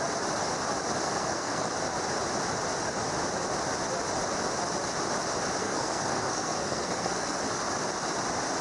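Loud, steady rush of whitewater rapids in an artificial slalom channel.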